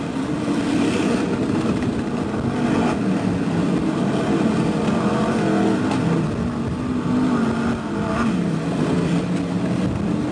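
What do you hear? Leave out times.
BriSCA F1 stock cars racing in a pack, their V8 engines revving continuously, the engine pitch rising and falling as the cars pass and accelerate out of the bends.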